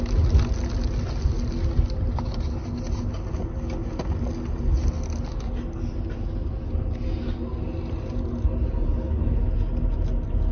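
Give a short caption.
Amtrak Superliner sleeping car running along the track, heard from inside the room: a steady low rumble with a constant hum over it.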